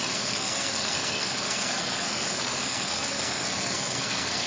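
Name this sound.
race car engine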